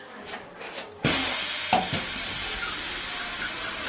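A steady hiss starts suddenly about a second in and keeps on, with a single knock shortly after.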